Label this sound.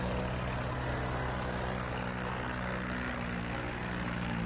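tractor engine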